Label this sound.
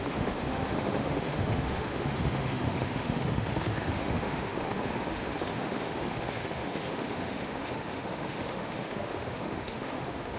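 rain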